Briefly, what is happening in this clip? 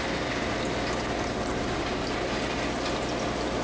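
Aquarium water sounds: a soft steady watery hiss with many small scattered drips and pops, over a faint steady hum.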